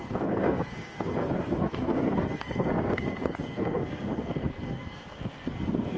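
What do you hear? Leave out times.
Autogyro flying overhead: its engine and propeller drone steadily, with the loudness rising and falling as it passes.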